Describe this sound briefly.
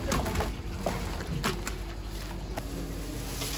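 Rubber-gloved hands kneading a wet mix of chopped vegetables in a plastic tub: squelches and a few sharp slaps.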